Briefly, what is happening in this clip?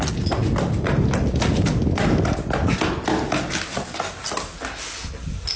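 A man breathing hard and gasping close to a phone's microphone.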